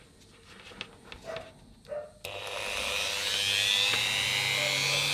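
Handheld rotary tool fitted with a brass wire brush, switched on about halfway through and running with a steady high whine that rises slightly in pitch. Before that, a few faint handling clicks.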